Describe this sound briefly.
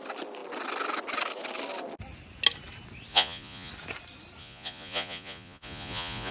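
Hand tools working wood: rasping strokes.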